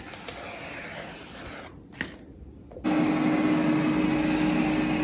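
A few faint clicks over low noise, then about halfway through a steady machine hum with one constant low tone starts suddenly and keeps going.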